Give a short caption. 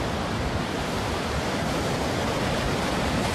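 Atlantic surf breaking and washing white over a rocky shore.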